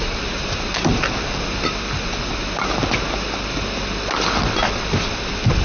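Sharp cracks of badminton rackets striking a shuttlecock, single hits a second or more apart, the loudest a little past the middle where a serve starts a rally. Between hits there is only a faint hall hush.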